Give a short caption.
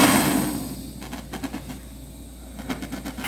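Clicks and clatter as a butane blowtorch on its gas canister is handled.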